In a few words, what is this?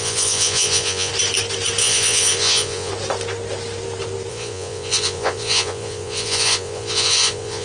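screwdriver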